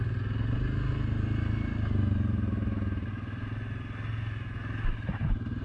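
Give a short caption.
Suzuki King Quad 750 ATV's single-cylinder engine running at trail speed, its pitch shifting a little with the throttle.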